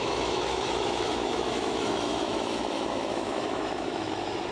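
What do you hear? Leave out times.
Twin piston engines and propellers of an L-200A Morava light aircraft flying past, their pitch sliding as it passes.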